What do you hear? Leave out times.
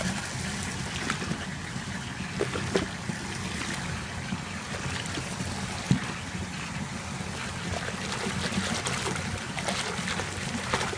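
Water running and splashing in a bubble-filled bathtub: a steady rush of water from a handheld shower spray.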